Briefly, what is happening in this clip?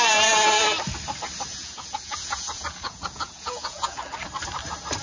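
Sheep bleating: three long, quavering bleats.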